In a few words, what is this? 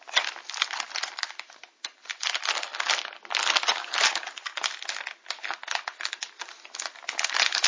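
plastic bag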